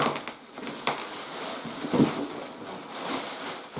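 Plastic packing film rustling and crinkling as it is handled and pulled out of a cardboard box, with a few sharp crackles and a short low bump about two seconds in.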